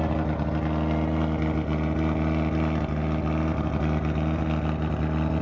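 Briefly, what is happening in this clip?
Lancia Delta HF Integrale rally car's turbocharged four-cylinder engine starting.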